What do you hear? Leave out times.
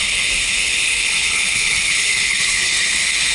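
Zipline trolley running along the steel cable.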